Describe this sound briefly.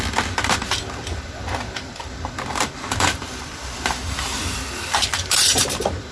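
Knife blade cutting LCD polarizer film on a foam pad: a few short scrapes and clicks.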